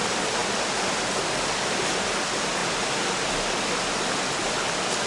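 Shallow rocky stream flowing steadily.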